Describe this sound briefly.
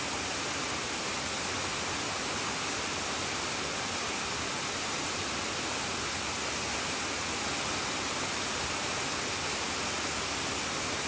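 Heavy rain falling steadily on a tin roof, a dense, even hiss of countless drops with no let-up.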